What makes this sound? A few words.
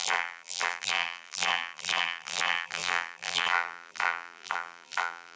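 kitchen knife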